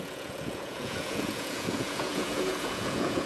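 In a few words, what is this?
steam locomotive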